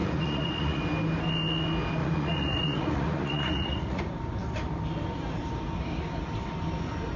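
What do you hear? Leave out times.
Metro train door-closing warning chime.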